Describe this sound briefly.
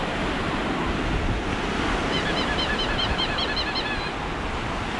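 Gentle surf washing onto a sandy beach, with wind blowing across the microphone.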